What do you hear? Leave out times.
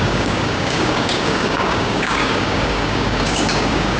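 Tarp being pulled down and a tie-down strap hooked onto a flatbed trailer's side rail: scattered faint clicks and rustles over a steady background hiss.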